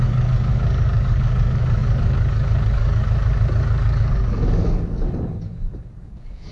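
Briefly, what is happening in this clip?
Diesel engine of a work vehicle running steadily and loudly at close range.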